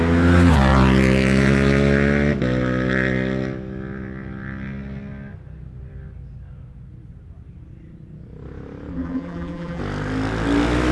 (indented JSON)
{
  "title": "Jacksons Ln, Scarborough, UK - olivers mount road racing 2021 ...",
  "date": "2021-05-22 10:32:00",
  "description": "bob smith spring cup ... twins group B practice ... luhd pm-01 mics to zoom h5 ...",
  "latitude": "54.27",
  "longitude": "-0.41",
  "altitude": "144",
  "timezone": "Europe/London"
}